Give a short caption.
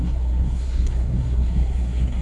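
A fishing boat's engine running with a steady low drone, with a few brief clicks over it.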